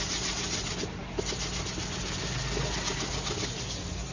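A steady low mechanical hum, even throughout, with no distinct strokes or impacts.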